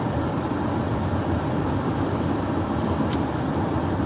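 Steady low rumble of a vehicle driving, an even noise with no distinct events.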